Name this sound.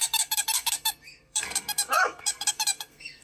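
squeaky toy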